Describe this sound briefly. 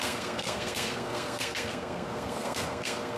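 French bulldog's claws clicking and tapping irregularly on a hardwood floor as it scrambles after and noses a ball, with the ball knocking against the floor. A faint steady hum runs underneath.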